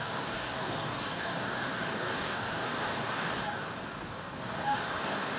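Handheld craft heat tool blowing hot air steadily to dry watercolour paint on embossed card, briefly quieter a little past halfway before coming back up.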